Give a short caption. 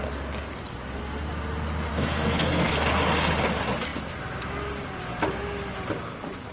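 Diesel engine of a wheel loader running close by, a low steady drone that drops out and comes back several times.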